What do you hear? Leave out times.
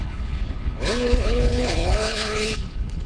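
Dirt bike engine revving hard on a motocross track.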